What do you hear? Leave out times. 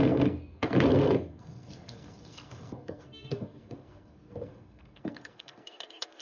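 Tap water running into a stainless steel sink as dishes and a wire mesh strainer are washed by hand, with splashing and occasional clinks.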